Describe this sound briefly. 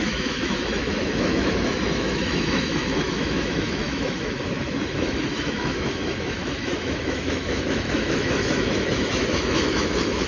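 Freight cars of a Union Pacific manifest train rolling past at close range: a steady rumble of steel wheels on the rails, with clacking as the wheels cross the joints of the grade crossing.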